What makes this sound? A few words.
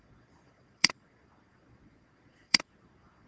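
computer mouse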